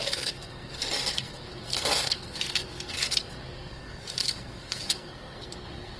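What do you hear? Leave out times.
Kitchen scissors snipping thick stalks of green onion (daepa) into a pot, about seven sharp snips at uneven intervals.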